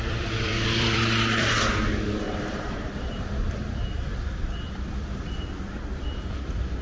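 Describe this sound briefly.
Road traffic rumbling.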